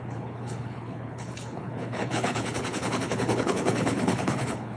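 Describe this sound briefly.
A paintbrush scrubbing paint across stretched canvas.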